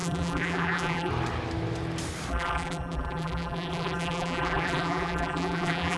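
Single-engine propeller aerobatic plane, a GameBird GB1, flying aerobatics, its engine and propeller swelling and easing several times.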